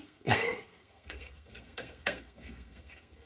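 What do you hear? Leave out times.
A few light knocks and clicks from handling parts or tools.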